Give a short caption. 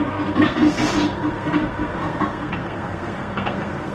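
Bosch Exxcel condenser tumble dryer running mid-cycle with a load of towels: a steady motor-and-fan hum under the drum's turning.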